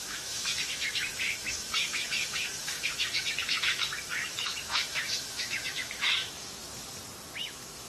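Pet birds, a duckling and a budgerigar, chirping: quick runs of short, high chirps and peeps that thin out after about six seconds, with one rising call near the end.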